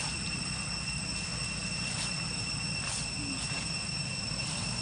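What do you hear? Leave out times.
Insects (crickets or cicadas) shrilling steadily in several high tones over a low outdoor rumble, with a few faint clicks.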